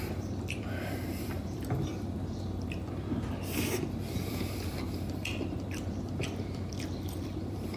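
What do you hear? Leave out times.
A person eating breakfast: quiet chewing, with scattered light clicks of a metal fork against a ceramic plate.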